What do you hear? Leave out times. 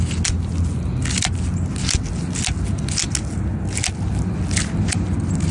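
Kershaw Livewire out-the-front automatic knife, its mechanism packed with wet, gritty soil, firing and retracting its blade over and over.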